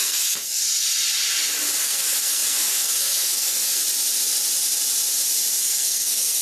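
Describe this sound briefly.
CNC plasma cutter torch on an R-Tech table.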